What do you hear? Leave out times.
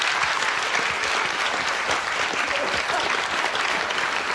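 A roomful of people applauding steadily and warmly.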